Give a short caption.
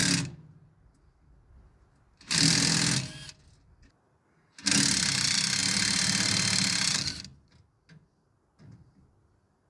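Cordless impact driver hammering on bolts of an excavator's steel step plate, undoing them in four runs.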